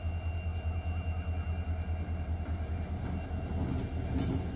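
Indian Railways WDP-4-series EMD diesel locomotive passing close at slow speed, its engine giving a deep, even throb with a couple of thin steady high tones above it. About four seconds in, a hissing rush of wheel and rail noise rises as the locomotive draws level.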